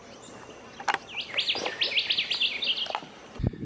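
A bird sings a fast run of repeated high, sweeping chirps for nearly two seconds. Two sharp clicks frame it, the second, near the end, the loudest sound.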